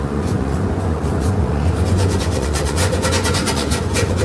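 Paintbrush scrubbing acrylic paint onto a canvas in quick repeated strokes, sparse for the first couple of seconds and then coming thick and fast, over a steady low hum.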